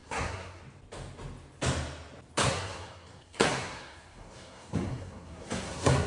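Cardboard moving boxes being opened and unpacked: a run of sudden thumps and rustles from box flaps and contents being handled, about one a second, each with a short echo from a bare tiled room, easing off near the end.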